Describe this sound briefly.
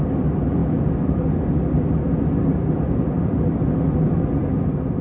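Airbus A321 cabin in cruise: a steady drone of its IAE V2500 turbofans and the airflow over the fuselage, with several steady tones in the hum.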